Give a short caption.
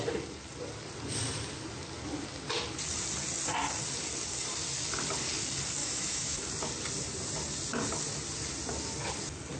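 Onion and tomato masala sizzling in oil in a kadai as chili powder is fried into it, stirred with a silicone spatula.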